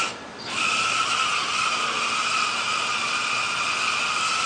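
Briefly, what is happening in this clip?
Radio-controlled truck's motor and drivetrain whining steadily at full throttle while the truck is held in place, its wheels spinning in mud to pack the tyres.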